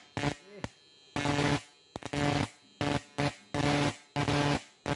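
An IGBT electric fishing-shocker inverter, running off a 12 V battery, arcing as its output wire is struck again and again against a steel plate in a test of its output power. It gives about a dozen loud, buzzing crackles of uneven length, each under half a second.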